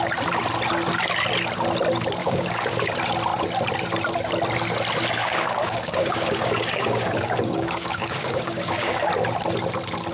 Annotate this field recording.
Ausserhalb der Mühle nahe am Bachzufluß an einem Wasser-Filterbecken. Der Klang des bewegten, leicht sprudelnden Wassers. Outdoor near the small stream that leads into the river Our. At a water filter basin. The sound of the moved and mild sparkling water.